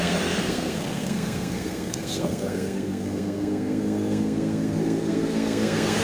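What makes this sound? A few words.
road traffic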